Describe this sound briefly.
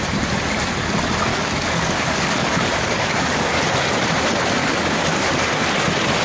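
Churning prop wash and wake behind a boat driven by an ePropulsion Spirit 1.0 Plus electric outboard.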